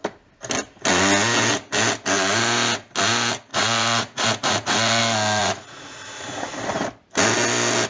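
Ozito cordless drill running in about a dozen short trigger bursts, each under a second, with a steady motor whine that starts and stops abruptly.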